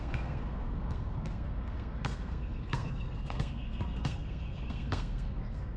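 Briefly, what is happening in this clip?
A basketball being dribbled on a hard court.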